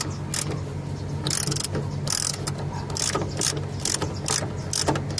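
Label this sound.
ratchet wrench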